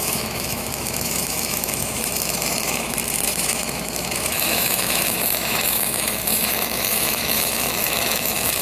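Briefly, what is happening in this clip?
Stick-welding arc from a 1/8-inch 7010 rod running a hot pass on steel pipe.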